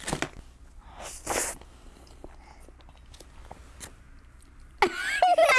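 A woman biting into a soft strawberry-topped cream cupcake and chewing, with small wet mouth clicks. Near the end she breaks into loud laughter with a wavering pitch.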